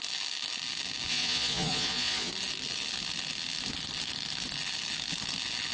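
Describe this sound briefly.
MIG welding arc burning steadily as wire feeds into the weld, a continuous crackling hiss with no breaks.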